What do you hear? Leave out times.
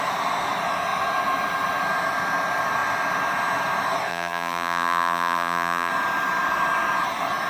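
Heat gun switched on after a few faint clicks.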